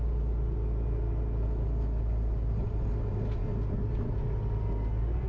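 Bobcat T650 compact track loader's diesel engine running at a steady drone, heard from inside the operator's cab.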